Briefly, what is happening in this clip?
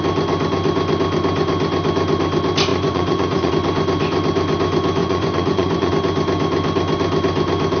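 CNY computerized embroidery machine stitching out a design: a fast, steady rattle of the needle going up and down as the hoop moves.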